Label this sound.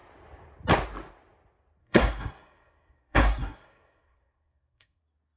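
pistol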